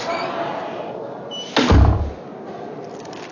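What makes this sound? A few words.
wrapper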